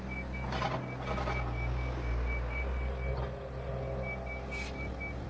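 A truck's back-up alarm beeping rapidly, about four beeps a second, with a short pause around three and a half seconds in before it beeps again, over the steady low rumble of an engine. A few brief noises cut in now and then.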